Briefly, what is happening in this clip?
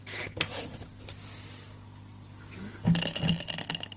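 Fingers scraping and picking small glass beads off the bottom of a cardboard box, with soft scuffs and light taps now and then.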